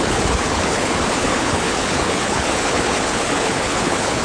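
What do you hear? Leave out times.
Steady rush of whitewater rapids: a continuous roar of tumbling river water.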